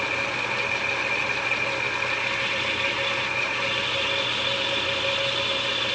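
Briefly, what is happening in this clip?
Benchmaster milling machine running steadily with a constant whine as a half-inch Forstner bit bores a half-circle clearance cut into a wooden HW30 rifle stock for the breech block pivot bolt head.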